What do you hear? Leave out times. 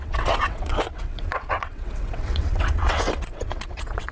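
Close-miked eating sounds: biting, chewing and wet mouth smacks with scattered clicks, first on cream cake and later on sauce-coated chicken wings, over a steady low hum.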